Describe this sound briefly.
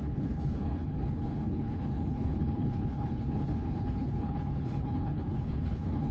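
Cabin noise of an Airbus A350-900 taxiing: its Rolls-Royce Trent XWB engines run at low taxi power as a steady rumble, with a steady whine held through it.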